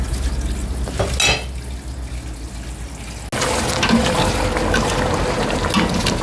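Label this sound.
ladle stirring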